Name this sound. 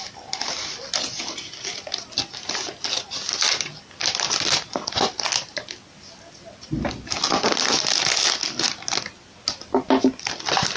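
plastic bag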